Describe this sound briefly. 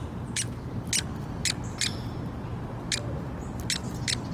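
Downy woodpeckers, an adult male and its fledgling: many sharp short ticks at irregular spacing.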